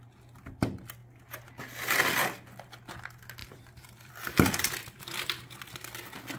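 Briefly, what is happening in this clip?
Plastic garden hose reel cart being handled and moved.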